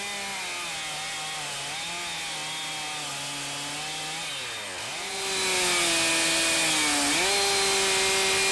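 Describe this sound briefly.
Petrol chainsaw cutting a notch into a heavy timber beam, the engine pitch sagging and recovering as the chain bites.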